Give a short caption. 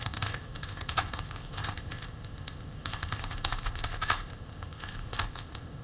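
Typing on a computer keyboard: quick runs of key clicks in bursts, broken by short pauses, over a steady low hum.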